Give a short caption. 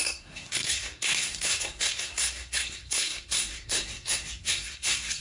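Hand pepper mill grinding peppercorns.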